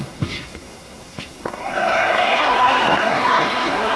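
A tennis ball struck sharply by rackets and bouncing on an indoor hard court, a few separate pops in the first second and a half. Then a spread of many voices from the spectators rises about halfway through.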